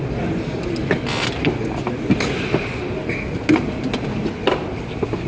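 Irregular sharp clicks and taps of wooden chess pieces being set down and chess clock buttons being pressed in fast blitz play, the sharpest about three and a half seconds in, over a low murmur of a busy playing hall.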